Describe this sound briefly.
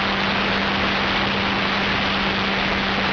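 Motor and propeller of a radio-controlled flying wing in flight, heard from a camera on board.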